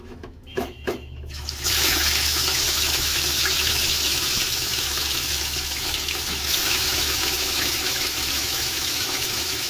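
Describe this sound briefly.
Marinated fish steaks frying in hot oil in a non-stick kadhai.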